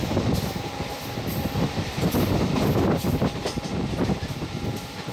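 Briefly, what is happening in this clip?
Passenger train running along the line, heard from on board: a loud continuous rumble of wheels on rail with irregular clatter and rattling.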